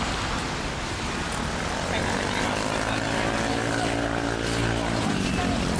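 The drone of a passing engine, swelling about two seconds in and dropping in pitch as it fades near the end.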